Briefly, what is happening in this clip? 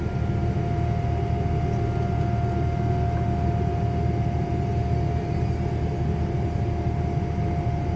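Boeing 787 cabin noise during the climb after takeoff: a loud, even low roar of engines and airflow.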